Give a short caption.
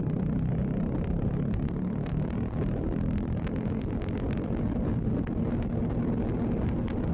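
Motorcycle engine running steadily at cruising speed, with wind rushing over the microphone.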